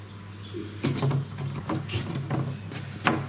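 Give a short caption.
Plastic mesh egg grid being set into a polystyrene foam incubator and pressed down.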